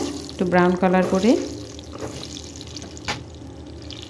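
Hot oil sizzling in a pan as whole boiled eggs are put in to fry, a steady hiss with one sharp click about three seconds in.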